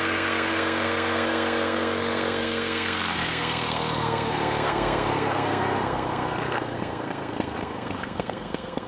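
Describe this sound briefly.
A mini bike's small single-cylinder engine running at full throttle on a top-speed run.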